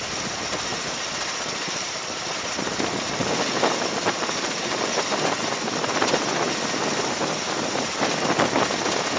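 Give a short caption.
V-22 Osprey tiltrotor running, its two proprotors and engines giving a steady roar that swells and fades as it hovers low over the deck.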